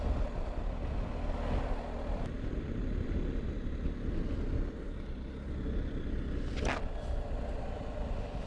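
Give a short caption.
BMW R1250 GS flat-twin engine running as the bike rides along, with road and wind noise.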